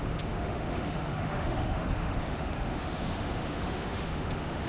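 Steady low outdoor rumble of a snowy street, with a few faint clicks.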